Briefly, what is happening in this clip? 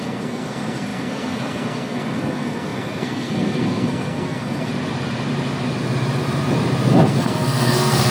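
Israel Railways Siemens Viaggio Light passenger train rolling past: steady wheel-on-rail noise with a few sharp clanks.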